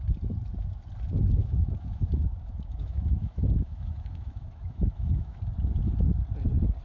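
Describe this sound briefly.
Small garden fountain trickling and splashing, with a heavy low rumble that comes and goes over it.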